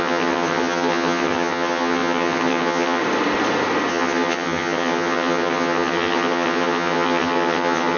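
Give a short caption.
Steady whirring machinery noise in a forge shop around a hydraulic die forging hammer that is not striking, with no hammer blows.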